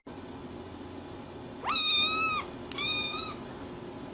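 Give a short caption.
Cats meowing in short calls that bend in pitch, some overlapping and some rising.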